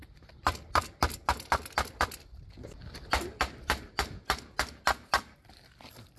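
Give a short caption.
Steel-headed hammer striking a cement edge strip to crack it apart.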